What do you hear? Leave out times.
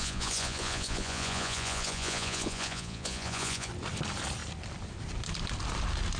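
Broccoli plants' thick leaves and stems rustling, crackling and snapping as they are handled and stripped by hand, in a run of irregular sharp crackles.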